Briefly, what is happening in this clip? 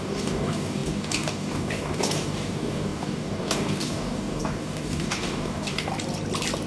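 Koi splashing and slurping at the water surface as they crowd together, a run of irregular drips and small splashes, two of them sharper, over a steady low hum.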